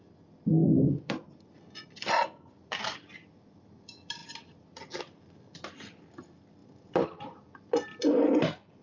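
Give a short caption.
Plastic bread bag crinkling and rustling in many short, irregular bursts as slices of bread are pulled out and laid on a plate.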